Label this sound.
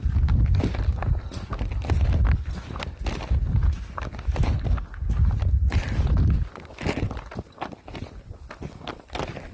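footsteps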